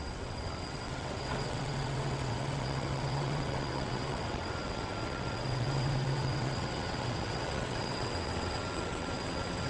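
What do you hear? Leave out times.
Track-maintenance train of rail-mounted work machines on flat wagons rolling past, with a steady rumble of wheels on rails.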